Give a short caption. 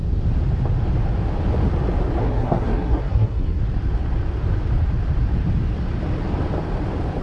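Steady wind buffeting the microphone, over the noise of a vehicle driving along a dirt road.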